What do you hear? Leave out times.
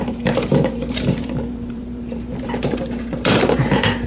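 Hard plastic and cardboard GoPro packaging and accessories being handled.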